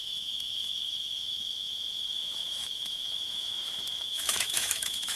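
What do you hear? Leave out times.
Crickets chirping in a steady, continuous high trill.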